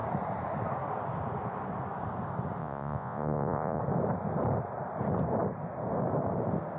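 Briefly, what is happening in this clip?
Steady road traffic and engine noise, with a low engine hum, heard at the roadside.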